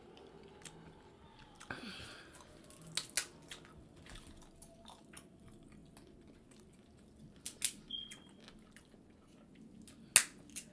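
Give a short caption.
Crab legs snapped and their shells cracked by hand: a handful of sharp cracks.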